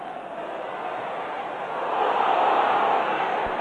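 Football stadium crowd noise, a dense wash of many voices that swells louder from about halfway through as an attack builds toward goal.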